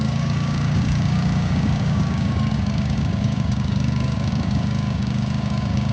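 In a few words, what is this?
water pump engine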